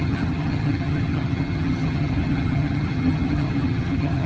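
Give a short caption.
Boeing 777-200 airliner's Pratt & Whitney PW4000 turbofans running at taxi power while the plane rolls along the taxiway, heard inside the cabin as a steady drone with a low hum and a faint high whine.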